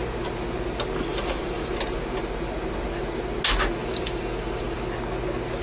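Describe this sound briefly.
Wire cutters nipping an old lead wire off a solder lug in a tube radio chassis.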